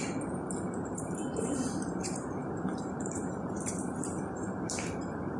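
Steady low room noise with a few faint, short clicks scattered through it.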